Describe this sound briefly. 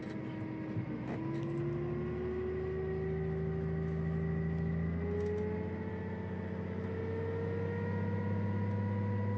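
Diesel engines of sugarcane harvesting machinery running under load.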